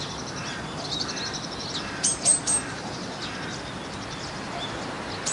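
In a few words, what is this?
crow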